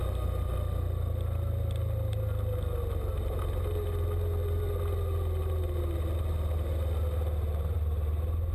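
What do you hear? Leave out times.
Engine of an off-road vehicle running under way on a dirt trail, a loud steady drone that shifts up and down several times as the throttle changes.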